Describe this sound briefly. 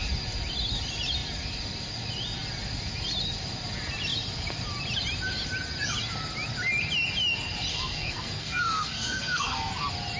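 Outdoor bush ambience.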